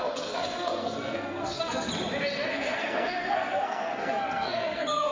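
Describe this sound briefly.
The sounds of an indoor basketball game: a basketball bouncing on the court over steady shouting and chatter from players and spectators. It all rings out in a large gymnasium.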